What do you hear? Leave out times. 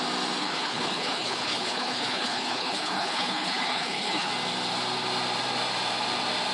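Compact tractor engine running steadily under load while driving a rear-mounted rotary finishing mower, its blades spinning and cutting through grass and weeds.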